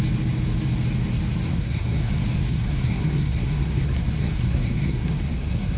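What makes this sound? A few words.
car engine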